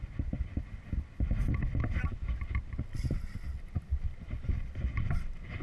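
Irregular knocks and rattles from handling a spinning rod and reel in a small boat, loudest about two seconds in, with a short hiss a little after three seconds.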